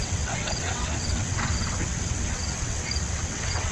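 Soft hoofbeats of a horse trotting on a sand arena, faint under a steady low wind rumble on the microphone, with an insect chirping at regular intervals and faint distant voices.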